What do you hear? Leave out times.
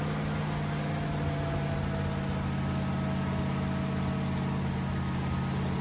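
Ford L-600 dump truck's engine running steadily while the dump bed is raised on its hoist.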